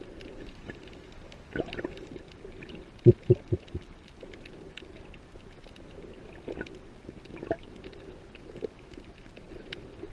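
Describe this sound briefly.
Muffled underwater sound picked up by a snorkeller's submerged camera.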